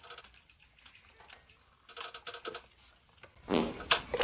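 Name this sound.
roar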